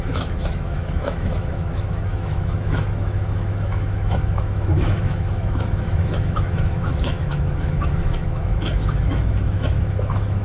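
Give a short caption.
Close-miked eating with the bare hand: fingers mashing and scooping rice from a plate and mouthfuls being chewed, with many small wet clicks and smacks, over a steady low hum.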